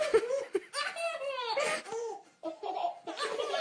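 Baby laughing in repeated short belly-laugh bursts, with a brief knock about a third of a second in.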